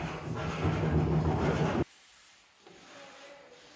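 A long-handled broom scraping loose plaster rubble across a bare floor for about two seconds, then cutting off suddenly to faint background sound.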